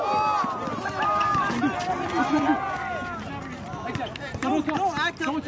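Several men shouting over one another on a basketball court.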